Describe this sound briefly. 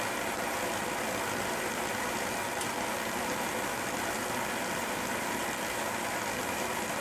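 Propane flame-impingement burner running with a steady rushing noise as it heats a Stirling engine's heater head dome toward red heat.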